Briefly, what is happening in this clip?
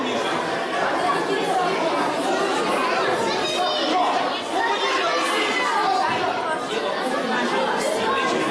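Many overlapping voices in a large, echoing hall: a crowd of spectators chattering steadily, with no single voice standing out.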